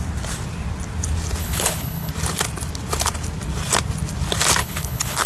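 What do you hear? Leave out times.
Spur-thighed tortoise biting and tearing leafy greens: a run of crisp crunches and leaf rips, about six in all.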